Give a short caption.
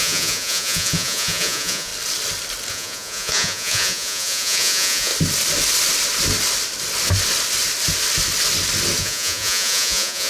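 Hot pan on a stove sizzling.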